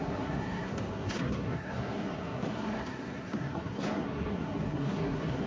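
Hydraulic briquetting press for metal shavings running with a steady mechanical hum, broken by several sharp metallic knocks, the loudest about a second in and about three and a half seconds in.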